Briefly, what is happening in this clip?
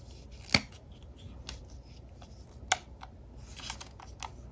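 Origami paper rustling and being creased by hand, with scattered sharp light taps and clicks of fingers and paper against the tabletop.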